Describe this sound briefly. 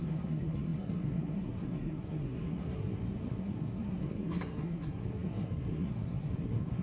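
Steady cabin noise of an Airbus A350-900 in flight, heard inside the cabin at a window seat: the rumble and rush of its Rolls-Royce Trent XWB-84 engines and airflow, with a low hum.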